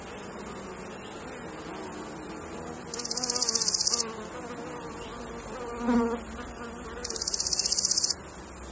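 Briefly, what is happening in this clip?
Summer-meadow insects.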